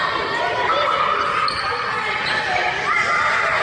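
Many children's voices chattering and calling out at once, with a hall-like echo.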